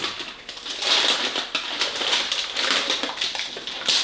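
Shiny gift-wrap paper being torn and crinkled as a present is unwrapped, in irregular rustling spurts with a sharper rip near the end.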